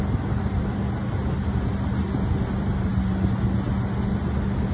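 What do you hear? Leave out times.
Wake boat's engine running steadily under way, a constant low hum over the rushing, churning water of the wake behind the stern.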